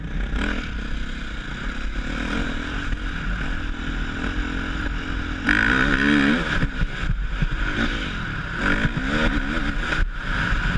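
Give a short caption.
Motocross dirt bike engine under way, its pitch rising and falling again and again with the throttle and gear changes, with a constant wind rumble on the helmet camera's microphone.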